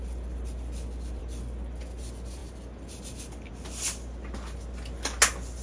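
Sesame seeds being sprinkled over a plated dish: faint scratchy ticks, then two sharp clicks about four and five and a half seconds in, over a steady low hum.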